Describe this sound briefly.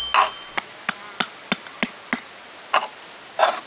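Dishes and utensils being handled: a run of sharp knocks and clicks.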